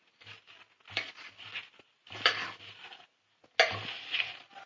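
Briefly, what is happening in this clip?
A hand working crumbly flour, oil and milk into dough in a steel bowl.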